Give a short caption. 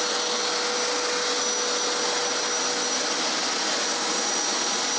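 Hoover PowerScrub XL Pet carpet cleaner running steadily as it is pushed across carpet. Its motor gives a constant whine over an even hiss.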